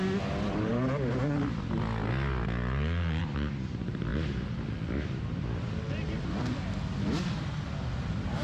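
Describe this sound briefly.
Several dirt bike engines revving hard and repeatedly, their pitch rising and falling and overlapping, as riders fight for traction climbing a steep, rutted dirt hill.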